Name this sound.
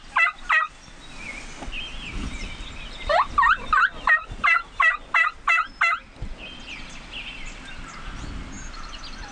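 wild turkey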